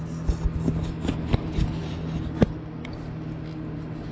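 Scattered light clicks and knocks of hands working the slackened AC drive belt off the mini excavator's pulleys, with one sharper knock about two and a half seconds in. A steady low hum runs underneath.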